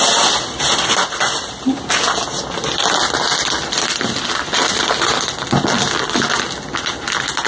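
Plastic padded mailer being handled and crinkled, with irregular sharp crackles of the packaging through the whole stretch and the loudest rustling right at the start.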